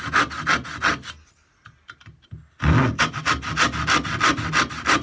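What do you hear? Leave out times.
Vintage Thomas Sorby brass-backed dovetail saw, freshly sharpened and its blade oiled, sawing into a wooden block.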